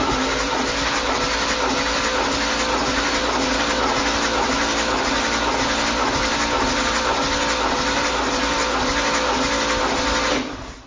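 Toyota FJ40 Land Cruiser's inline-six engine cranked over by the starter for a compression test of the number four cylinder, an even, rhythmic churning that starts suddenly and dies away near the end. The cylinder's gauge reads about 121 psi, acceptable at altitude after a valve adjustment.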